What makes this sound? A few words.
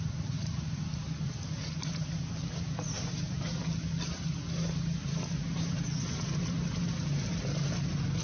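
vehicle engine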